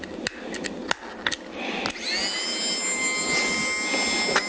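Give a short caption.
Small clicks of a fine bit being fitted into the collet of a 12 V mini drill.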